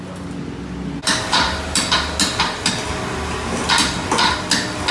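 An electric ceiling hoist lifting a Jeep Wrangler hardtop. About a second in, a run of sharp, irregular clicks and knocks starts, two or three a second, over a steady low hum.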